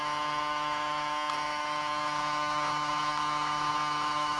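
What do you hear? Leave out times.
Small electric motor in a 1/24 scale Junkers Ju 87B Stuka model, spinning its scratch-built propeller at a steady speed with a constant-pitch whirring hum.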